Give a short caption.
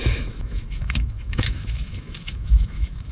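Light clicks and rattles of fingers working a plastic automotive wiring connector as its terminal keeper is pushed back in.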